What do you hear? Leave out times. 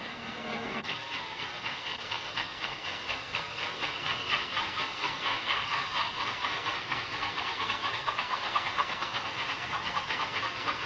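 Norfolk and Western steam locomotives working hard upgrade.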